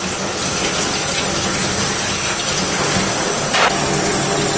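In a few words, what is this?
water tap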